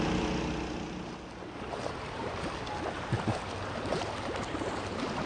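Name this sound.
floodwater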